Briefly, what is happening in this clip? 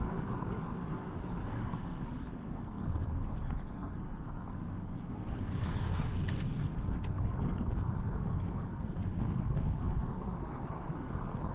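Car driving on an asphalt road, heard from inside the cabin: steady engine and tyre noise, mostly a low rumble.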